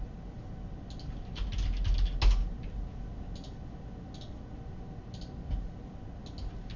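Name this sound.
keyboard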